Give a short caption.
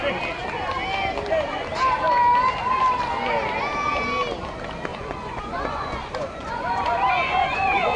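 Many overlapping voices chattering and calling out at once, indistinct, as from players and spectators at a softball field.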